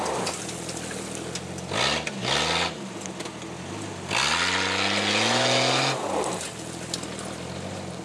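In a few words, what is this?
SUV engine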